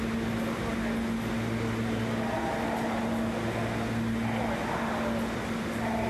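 New York City subway train noise in a station: a steady rumble with a constant low hum underneath.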